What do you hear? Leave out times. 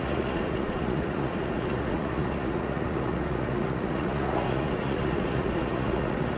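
Steady road and engine noise of a car driving along a highway, heard inside the cabin as an even rumble with a steady hum.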